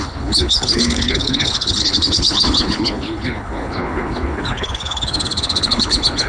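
Alpine swifts calling in rapid, high trills: one trill about half a second in that lasts some two seconds, and another that starts about four and a half seconds in.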